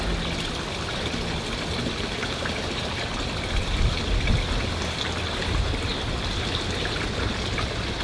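Water running steadily, with a few low thuds around the middle.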